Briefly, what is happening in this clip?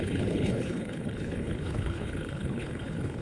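Steady low rumble aboard a small outboard-powered fishing boat on open water, with no distinct events standing out.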